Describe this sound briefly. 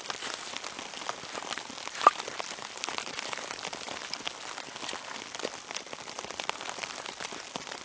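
A steady patter of heavy, wet falling snow landing on tent fabric and the ground around it. It is broken by a few sharp knocks.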